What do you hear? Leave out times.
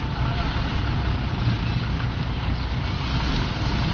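Heavy diesel earthmoving machinery running under steady load.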